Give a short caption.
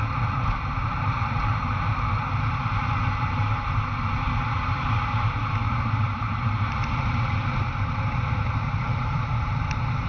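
Wind buffeting the microphone of a bicycle-mounted action camera on a fast road-bike descent: a loud, steady low rumble.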